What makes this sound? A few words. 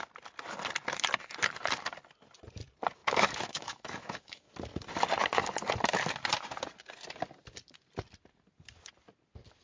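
plastic packaging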